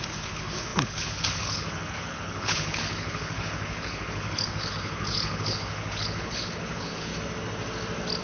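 A steady low mechanical hum, like a motor running, with a brief falling squeal about half a second in and short high chirps repeating through the second half.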